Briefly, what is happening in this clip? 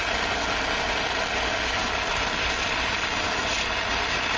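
MAPP gas hand torch burning with a steady hiss, its flame played on a steel knife blade to heat it for tempering.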